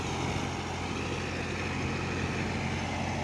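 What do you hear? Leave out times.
Massey Ferguson 385 tractor's four-cylinder diesel engine running steadily under load, driving a wheat thresher through its PTO. The engine and the thresher run together in one constant drone.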